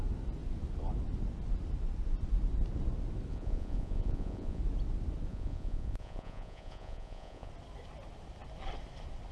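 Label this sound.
wind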